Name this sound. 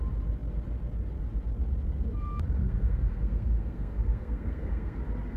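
rumble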